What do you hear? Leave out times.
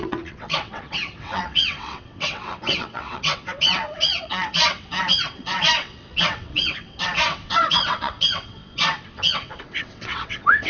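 Domestic ducks quacking loudly in a rapid, continuous run of short calls.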